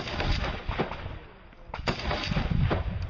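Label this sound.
rifle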